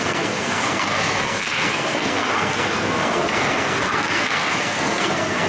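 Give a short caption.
Ice hockey practice noise: skate blades scraping the ice as players skate in and shoot, with scattered knocks of sticks and pucks and indistinct voices.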